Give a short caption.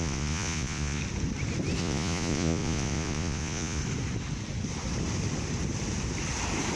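Sea surf breaking on a pebble beach and washing around rocks: a steady wash of noise with no single standout crash.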